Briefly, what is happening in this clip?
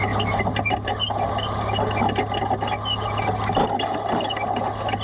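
Cockshutt 1850 tractor's engine running steadily under load as it pulls a moldboard plow through grass sod, with the plow frame rattling and clanking close by.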